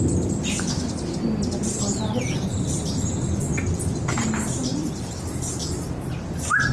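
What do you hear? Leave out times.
Wild forest birds calling: faint, high, thin chirps throughout.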